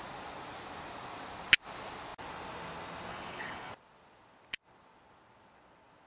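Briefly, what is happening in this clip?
Outdoor yard ambience.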